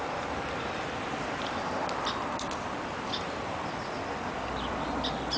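A marker pen being drawn across the trailer's aluminum skin, giving a few faint short squeaks over steady outdoor background noise.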